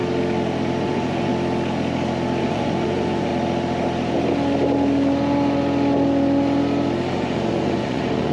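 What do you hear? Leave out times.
John Deere 17G mini excavator's diesel engine running steadily while digging.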